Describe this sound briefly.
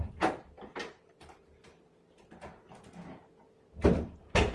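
A run of sharp knocks and clatters.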